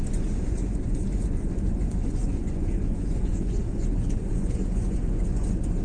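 Steady low rumble of a moving bus's engine and road noise, heard from inside the bus.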